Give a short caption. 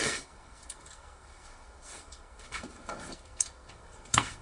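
Hand plane shaving wood held in a bench vise.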